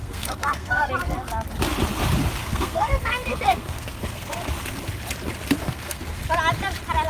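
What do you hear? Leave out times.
Boys jumping feet-first into a muddy river, with the splash of each body hitting the water.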